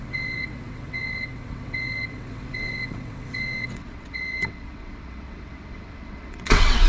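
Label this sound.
car engine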